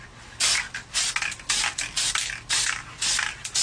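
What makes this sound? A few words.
spray can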